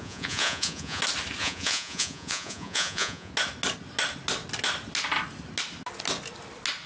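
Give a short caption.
Hand hammer striking a red-hot steel blade, cut from a tractor plough disc, on a steel post anvil.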